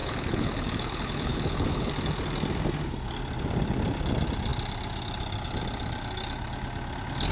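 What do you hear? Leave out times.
L&T-Case backhoe loader's Kirloskar diesel engine idling.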